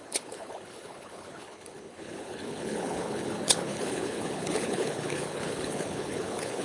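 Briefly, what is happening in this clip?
Shallow rocky stream flowing, with scattered sharp clicks over the water sound.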